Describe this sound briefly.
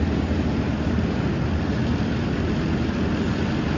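Heavy diesel engines of a tracked road paver and the dump truck feeding it, running steadily with a low, even drone.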